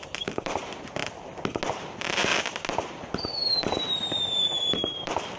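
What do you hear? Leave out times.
A 105-shot fireworks cake (0.6-inch and 0.8-inch tubes) firing shot after shot: sharp launch thumps and small bursts with crackling between.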